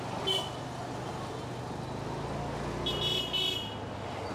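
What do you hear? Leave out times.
Street traffic heard while riding on a motorbike: a steady low engine and road rumble.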